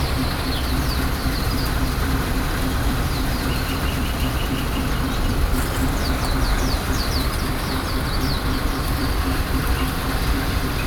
Yingge Dist., New Taipei City - Traveling by train
Railway, Traveling by train
Sony PCM D50+ Soundman OKM II